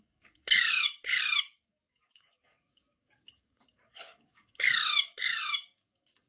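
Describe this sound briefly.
Alexandrine parakeet giving loud, harsh two-note squawks, each note sweeping down in pitch.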